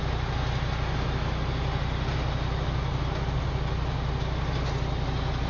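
Car carrier truck's engine running steadily to drive the hydraulics while a loading deck is raised on its hydraulic cylinders: an even, low hum.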